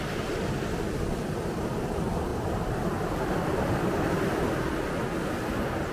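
Surf breaking on a sandy beach: a steady rush of waves with a strong low rumble.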